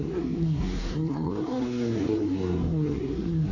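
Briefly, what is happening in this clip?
Toyota Calya's engine revved in repeated blips through a straight-through racing exhaust.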